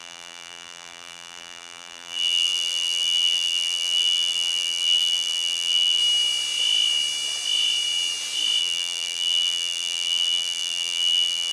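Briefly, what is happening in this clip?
A cicada chorus: a loud, steady, high-pitched electric-sounding drone with a slight pulse.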